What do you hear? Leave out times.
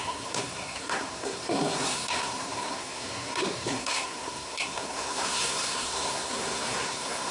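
Beef chunks in spice paste frying and sizzling in a metal pot while a metal spatula stirs them, with repeated clicks and knocks of the spatula against the pot.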